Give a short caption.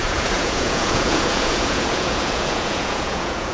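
Sea waves washing in, with some wind, the noise swelling and easing.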